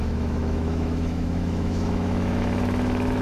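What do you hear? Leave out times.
Ford pickup truck's engine heard from inside the cab while driving.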